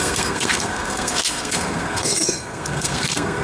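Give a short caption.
Scattered knocks, scrapes and footsteps of people moving about and handling materials.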